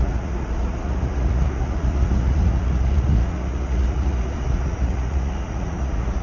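Distant R142A subway train running along an elevated steel line: a steady low rumble, with wind buffeting the microphone.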